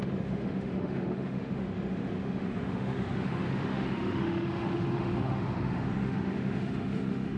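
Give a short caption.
Several supercar engines running at low speed as a line of cars creeps along, a steady deep drone with a little exhaust crackle on top.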